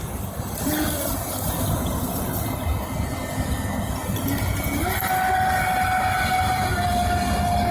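RC jet boat (a modified NQD Tear Into) running across the water, its electric motor and jet drive whining. The whine is lower at first, settles into a steady higher whine from about four and a half seconds in, and rises in pitch near the end.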